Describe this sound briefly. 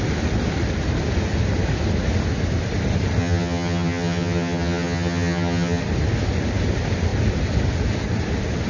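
Small waves washing in over the shallows: a steady rush of surf.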